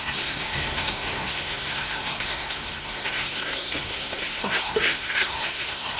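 Rice being tipped and scraped by hand from a metal bowl into an aluminium pot, with a few sharp clinks in the second half, the loudest about halfway through, over a steady hiss.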